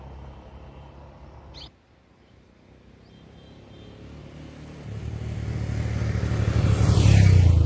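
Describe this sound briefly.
Motor vehicles driving past.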